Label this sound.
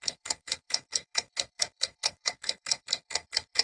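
ticking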